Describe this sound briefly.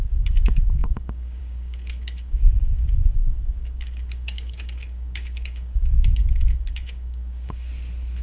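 Typing on a computer keyboard: scattered, irregular key clicks.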